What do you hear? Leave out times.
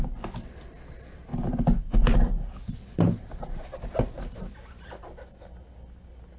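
A cardboard card box being handled with gloved hands: several sharp knocks and a stretch of rubbing and scraping as its security seal is worked at and the box is turned over.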